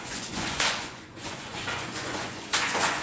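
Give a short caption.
Crinkling and tearing of a parcel's plastic wrapping and packing tape as it is pulled open by hand, in irregular rustling bursts.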